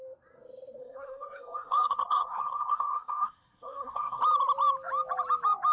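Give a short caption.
Zebra dove (perkutut) singing: repeated phrases of rapid, staccato cooing notes, separated by short pauses.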